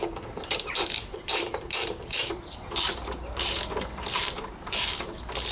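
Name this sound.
ratchet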